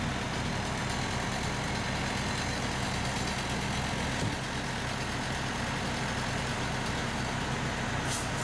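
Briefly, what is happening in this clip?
Fire engine's motor running steadily, a low even hum.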